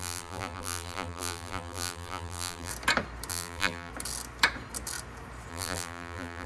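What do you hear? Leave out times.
Plastic bag crinkling and rustling as the packaged fuel pump assembly is handled, with many sharp crackles.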